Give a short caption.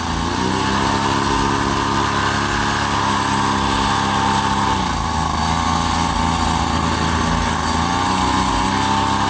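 Paramotor engine running behind the propeller cage, its pitch sagging and climbing back several times as the throttle eases and opens.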